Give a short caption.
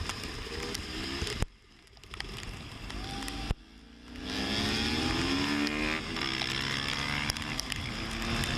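Husqvarna TX 300 two-stroke dirt bike engine revving hard as it is ridden, its pitch rising as it accelerates, with a constant rush of wind and spray and repeated sharp knocks. The sound cuts out abruptly a few times.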